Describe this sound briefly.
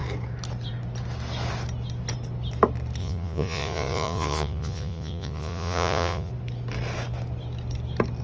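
A wheel pizza cutter rolling through a crisp pan-pizza crust on a wooden board.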